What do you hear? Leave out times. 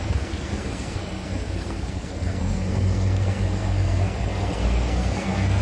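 City street ambience: a steady, uneven low rumble of traffic with a faint hiss over it.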